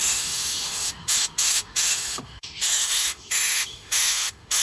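Aerosol carburettor cleaner hissing as it is sprayed onto a plastic primer cap to clean it: a steady spray for about a second, then a series of short bursts.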